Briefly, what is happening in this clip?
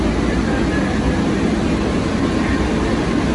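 Steady low rumble and hum of a Bombardier R62A subway train standing at an underground platform.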